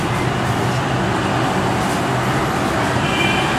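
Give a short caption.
Kitchen knife cutting pineapple on a wooden chopping board.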